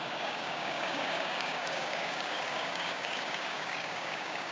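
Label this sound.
applause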